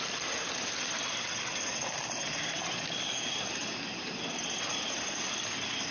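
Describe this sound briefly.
Live-steam Forney model locomotive running along its track with its coach, a steady hiss of steam over rolling noise.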